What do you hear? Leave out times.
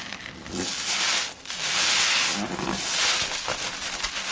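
Soap-soaked blue sponges being squeezed and pressed by gloved hands in a basin of liquid-soap foam: wet squelching and the crackle of foam, in repeated irregular squeezes.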